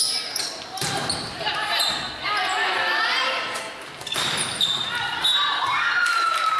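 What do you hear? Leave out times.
Volleyball rally in an echoing gymnasium: several sharp smacks of the ball being served, passed and hit, over continual shouting and calling from players and spectators.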